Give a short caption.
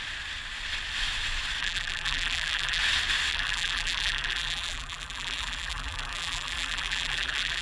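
Wind buffeting the microphone of a bicycle speeding downhill, with a steady rush of air and tyre noise.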